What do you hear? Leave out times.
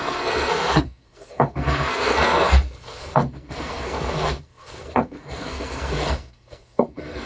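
Hand plane taking repeated shaving strokes along the edge of a board, trimming the edging flush with the thin cherry-veneer plywood.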